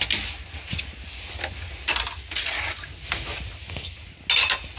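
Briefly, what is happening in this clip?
Dishes being washed by hand in a plastic basin: steel bowls, plates and a pan clinking and knocking together at irregular moments as they are scrubbed and set down.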